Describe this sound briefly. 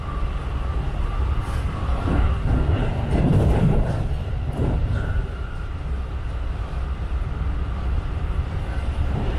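Inside the carriage of a JR Tokaido Line electric commuter train in motion: a steady low rumble of the wheels on the rails.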